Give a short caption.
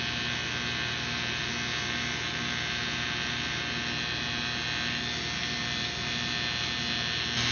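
TIG welder: a steady machine hum.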